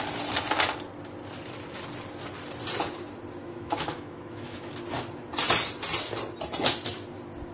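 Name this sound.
turmeric roots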